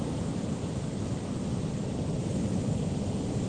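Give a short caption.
Steady low roar of heavy storm surf breaking on rocks, a continuous rumbling wash with no distinct single waves.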